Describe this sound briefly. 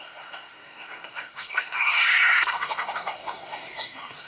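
Chickens calling, with rooster crowing and clucking, in three bouts.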